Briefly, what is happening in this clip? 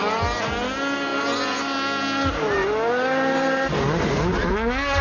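Snowmobile engines revving hard, the pitch climbing and falling several times as the sleds accelerate across the snow.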